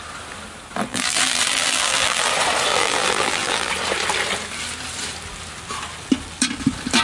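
Maple sap poured from a metal sap bucket into a plastic pail: a rushing splash starts about a second in and tapers off over the next few seconds. A few sharp knocks follow near the end.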